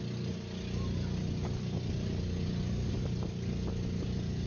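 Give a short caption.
Boat engine running steadily under way: a constant low drone with an even rushing hiss above it.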